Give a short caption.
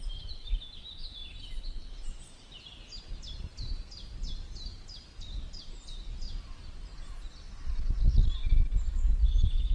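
Birds chirping and trilling.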